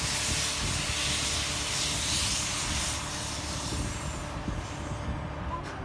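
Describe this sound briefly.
NSW 35 class steam locomotive 3526 hissing steam from its open cylinder drain cocks as it moves slowly, over a low rumble.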